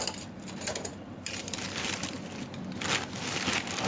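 Plastic courier bag rustling and crinkling as the parcel is handled and opened, in several uneven rustles.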